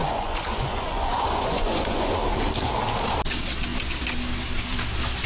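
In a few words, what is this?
rope lashing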